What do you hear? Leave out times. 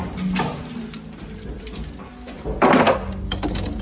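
Brass hose fittings and cam-lock couplings clinking and clattering as they are handled in a hard plastic tool case.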